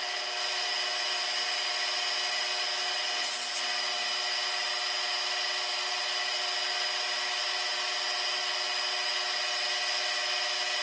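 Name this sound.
milling machine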